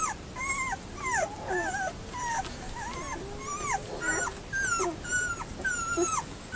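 Eight-day-old puppies squeaking and whimpering: a steady run of short, high, falling squeaks, about two a second.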